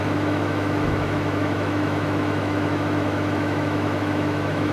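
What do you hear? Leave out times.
Microwave oven running as it heats a dish of custard pudding: a steady, unchanging hum with a constant tone over an even hiss.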